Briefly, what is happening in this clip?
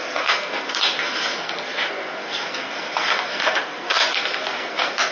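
Rustling and crackling of a thin reusable toaster bag as a sandwich is slid into it by hand: a run of short, irregular rustles and clicks.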